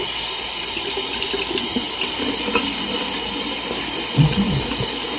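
Water tap running steadily into a sink.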